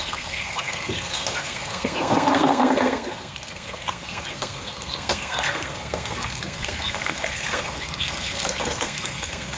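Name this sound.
chicken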